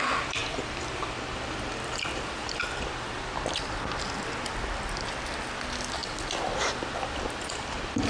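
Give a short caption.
Close-miked eating by hand: fingers pulling apart tender braised beef and gathering rice, with chewing and lip smacking. The sound comes as irregular short wet clicks and smacks.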